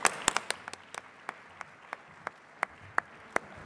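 Audience applauding, dense at first and thinning out over the seconds, with a few louder single claps close by in the second half.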